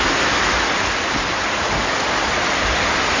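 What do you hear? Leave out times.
Steady wash of small waves breaking on a sand-and-pebble shore, mixed with low wind rumble on the microphone.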